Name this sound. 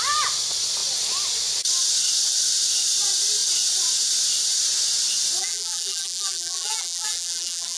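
cicada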